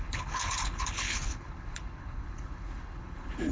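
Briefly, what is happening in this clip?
Scattered clicks, scrapes and knocks of hands working in a stopped engine bay as the oil dipstick is drawn out.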